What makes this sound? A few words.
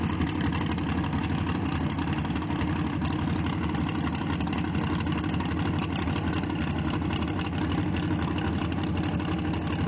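race car engine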